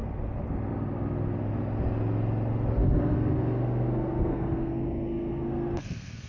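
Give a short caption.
Motorcycle engine running steadily while riding, under a rush of wind noise.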